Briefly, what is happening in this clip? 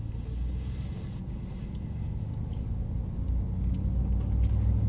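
Ram 1500 pickup truck accelerating, heard from inside the cab: engine and road noise.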